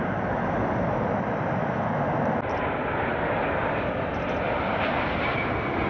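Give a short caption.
Jet engines of a Delta Boeing 777-200 rolling along the runway after landing.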